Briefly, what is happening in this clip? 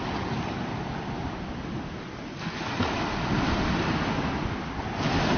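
Wind buffeting the microphone: a rushing noise that swells and drops in gusts, stepping up sharply a few times.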